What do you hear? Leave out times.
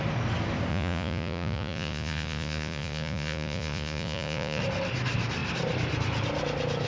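Sandpaper rubbed steadily back and forth over the linings of a Daihatsu Ayla's rear drum brake shoes to clean them.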